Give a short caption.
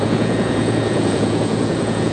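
Utility helicopter's turbine engine and rotors running, a steady rushing noise with a high whine, heard from the open cabin.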